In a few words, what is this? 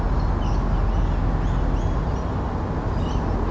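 bird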